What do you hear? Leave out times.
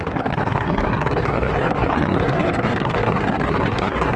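Steady road noise from a car driving along a gravel road: tyres rolling on gravel and the engine running, with wind rushing over the microphone.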